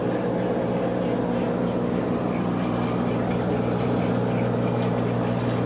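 Aquarium filter running: a steady hum with water trickling and a few faint ticks.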